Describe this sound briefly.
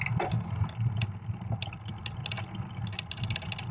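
Fat bike riding a snow-covered trail: a steady low rumble of tyres and wind, with scattered clicks and rattles from the bike.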